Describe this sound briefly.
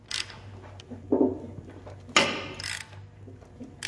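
Hand ratchet wrench clicking in short, unevenly spaced strokes as a Honda/Acura J-series V6's crankshaft is turned over by hand at the crank bolt, hard going against compression with the spark plugs still in.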